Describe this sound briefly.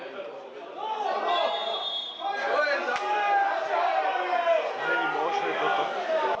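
Men's voices talking and calling out, several overlapping.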